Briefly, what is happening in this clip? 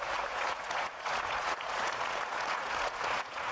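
Audience applauding, many hands clapping without a break.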